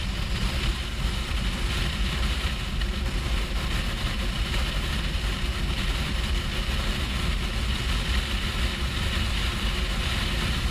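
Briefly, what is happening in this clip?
Steady wind rush on the microphone of a Kawasaki Ninja H2 riding at motorway speed, with its supercharged inline-four engine running underneath at a constant cruise.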